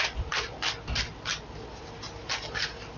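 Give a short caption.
A deck of tarot cards being shuffled by hand.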